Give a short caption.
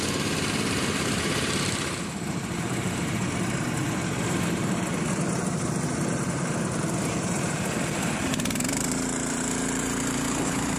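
Motorized snow tug (motosobaka) engine running under load while towing a sled through snow. Its pitch rises and falls with speed.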